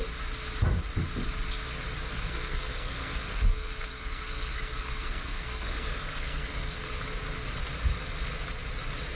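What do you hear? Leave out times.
Bacon slices frying in an electric skillet: a steady sizzling hiss of hot fat, broken by a few sharp clicks and pops.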